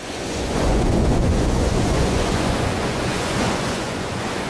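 Sea waves surging and breaking over rocks, a swell of surf building about half a second in and slowly ebbing away.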